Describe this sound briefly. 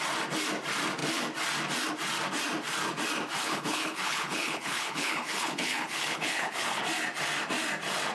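Hand saw cutting through a wooden board: a steady run of quick back-and-forth strokes.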